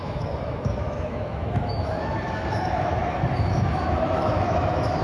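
Basketball bouncing on a hardwood gym floor, faint, with a louder bounce near the end, among short high sneaker squeaks and faint distant voices in a large echoing gym.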